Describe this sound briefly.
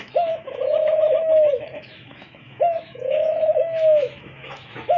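White dove cooing over and over.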